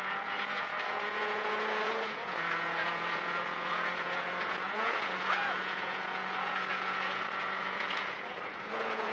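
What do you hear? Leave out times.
Renault Clio rally car's engine heard from inside the cabin, driven hard at speed. The revs climb repeatedly and drop sharply with each gear change or lift, over a steady rush of tyre and road noise.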